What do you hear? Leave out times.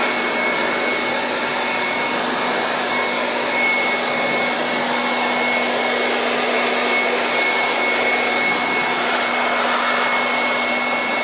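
A few knocks and clicks of handling.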